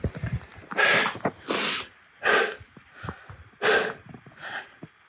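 A man breathing hard, about five heavy breaths over four seconds, out of breath from the effort of struggling through deep, soft snow.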